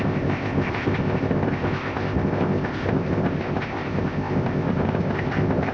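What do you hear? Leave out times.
Awam Express passenger train running along the track, heard from an open coach doorway: a steady loud rumble of wheels on rail mixed with heavy wind buffeting the microphone.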